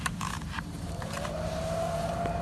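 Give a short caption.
Handling clicks and scrapes as the e-bike battery charger is plugged in.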